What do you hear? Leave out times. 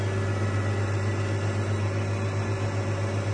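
Feed mixer wagon running while it unloads hay feed: a steady, unchanging low engine and machinery drone with a constant hum.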